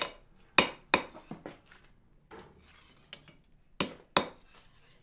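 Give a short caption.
A blacksmith's hand hammer striking a red-hot iron bar on an anvil, bending and straightening it over the horn and face.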